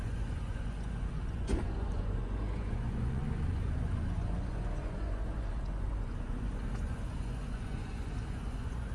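Steady low vehicle rumble with a faint hum that swells for a couple of seconds in the middle, and a single sharp knock a little under two seconds in.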